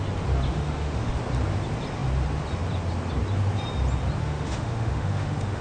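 Outdoor background: a low, gusting rumble of wind on the microphone, with a few faint bird chirps and a couple of light clicks near the end.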